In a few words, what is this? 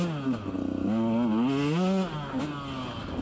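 dirt bike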